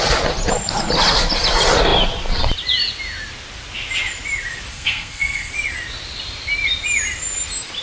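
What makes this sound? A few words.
dough mixing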